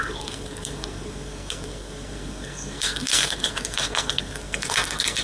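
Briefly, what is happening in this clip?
A crinkly gold wrapper being picked at and torn open by fingers: irregular crackling and tearing in bursts throughout.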